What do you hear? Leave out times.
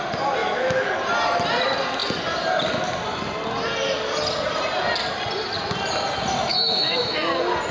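Basketball dribbled and bouncing on a hardwood gym floor during a game, with players and onlookers calling out.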